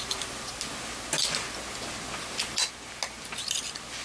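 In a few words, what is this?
knife blade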